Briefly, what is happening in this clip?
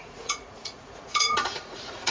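Metal tongs clinking and tapping against a stainless steamer pot and a glass bowl as hot steamed vegetables are lifted out: a string of sharp, irregular clinks.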